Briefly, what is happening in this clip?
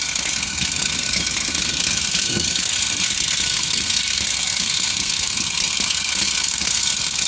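BMW R42 500 cc side-valve flat-twin engine running steadily at idle. The engine has been freshly rebuilt and is running again after some fifty years laid up.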